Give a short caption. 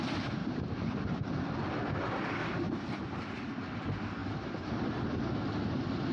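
Passenger train carriage running at speed, heard from an open doorway: a steady rumbling roar of wheels and rushing air with loose rattles.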